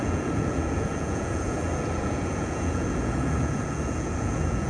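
Jet airliner engines running at taxi power: a steady low rumble with a faint constant whine over it.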